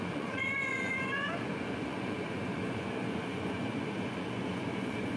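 A domestic cat meows once, a single call about a second long that rises slightly in pitch at its end, over steady background noise.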